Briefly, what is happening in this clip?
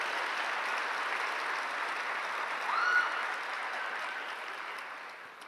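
Audience applauding.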